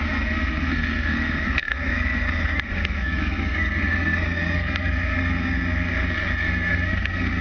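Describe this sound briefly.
Underbody driving noise of a UAZ Patriot on a dusty road, heard at the front suspension: a steady heavy rumble of tyre, axle and wind on the microphone.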